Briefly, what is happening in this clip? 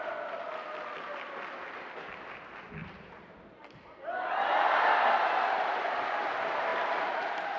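Arena crowd cheering, shouting and clapping after a point in a badminton match.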